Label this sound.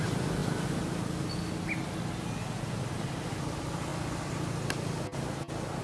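vehicle engine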